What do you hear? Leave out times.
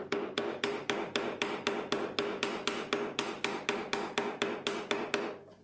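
Steel chisel being tapped rapidly to chop a small mortise into a hardwood leg, in three runs of fast, even strikes with a slight ring, separated by short pauses.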